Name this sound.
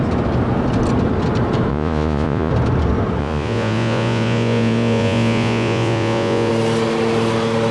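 truck engine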